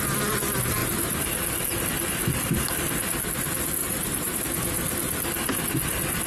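A fly buzzing, dying away about a second in, over faint steady field ambience with a few soft clicks.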